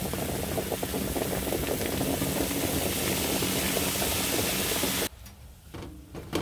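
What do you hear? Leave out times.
Food frying in melted spread in a nonstick frying pan on a wood stove top.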